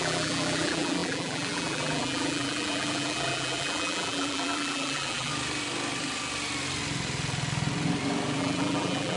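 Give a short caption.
Handheld electric saw cutting through a plastic car bumper, its motor running steadily with the pitch wandering as the blade takes the load.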